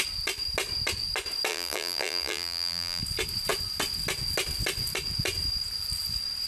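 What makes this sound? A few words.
knife chopping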